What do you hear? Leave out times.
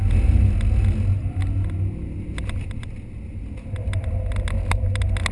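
Subaru Impreza's flat-four boxer engine heard from inside the cabin, driven hard: its pitch climbs again and again and drops back at each gear change.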